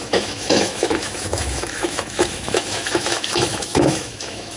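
Butter, sugar and egg dough being stirred and worked in a glazed clay bowl: irregular soft scraping and tapping against the bowl, with sharper taps about a second in and again near the end.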